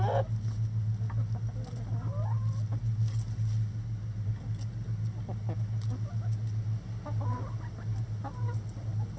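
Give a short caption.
Backyard chickens and roosters clucking and calling in short bursts while they peck at a hanging cabbage, with many quick sharp taps among the calls. A steady low hum runs underneath.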